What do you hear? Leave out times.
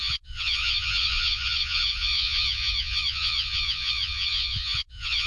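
A dense flock of gulls calling continuously, many overlapping cries at once, over a low steady rumble.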